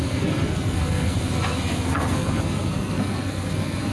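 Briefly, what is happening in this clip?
Caterpillar crawler excavator's diesel engine running steadily under working load, with scattered clanks and knocks of the bucket against rock.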